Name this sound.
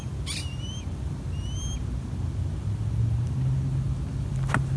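golf club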